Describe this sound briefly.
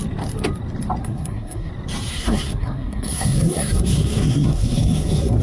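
Fishing reel being cranked with a bent rod during a fish fight.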